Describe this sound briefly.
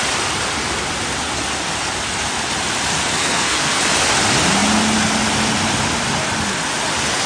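Small waves washing over sand in shallow water at the shoreline, a steady hiss.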